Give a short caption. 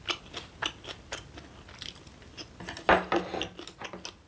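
Close-miked eating: chewing and mouth noises with many small clicks of wooden chopsticks and a spoon against the dish, and a few louder noises spread through.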